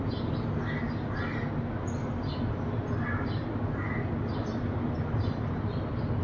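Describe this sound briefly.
House sparrows chirping: many short high chirps scattered throughout.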